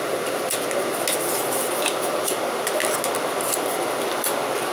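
Light, scattered clicks and taps of die-cut cardstock pieces being picked up and set down on a cutting mat, at irregular intervals.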